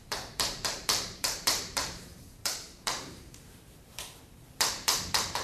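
Chalk writing on a blackboard: a quick, irregular run of sharp taps and short strokes, easing off for about a second and a half in the middle, then picking up again near the end.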